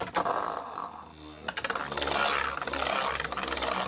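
Beyblade spinning tops whirring and scraping around a plastic stadium bowl, with sharp plastic clacks as they strike each other right at the start and again a little under two seconds in.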